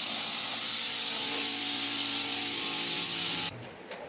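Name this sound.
compressed air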